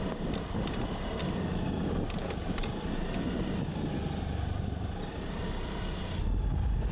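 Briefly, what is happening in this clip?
A motorcycle being ridden along a road: steady engine and road noise.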